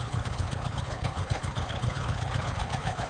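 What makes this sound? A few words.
tractor engine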